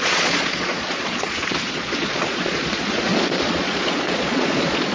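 Raindrops pattering steadily on fallen leaves in the woods, with scattered faint ticks of single drops. A short louder rustle of noise comes about half a second in.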